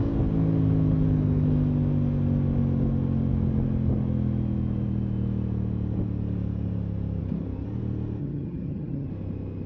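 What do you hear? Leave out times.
Aprilia Tuono 660's parallel-twin engine under way, accelerating through the gears.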